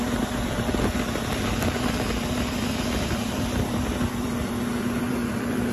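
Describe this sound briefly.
Weight-shift microlight trike's engine running steadily at take-off power through the take-off roll and climb-out, a droning note with heavy wind noise on the open cockpit's microphone.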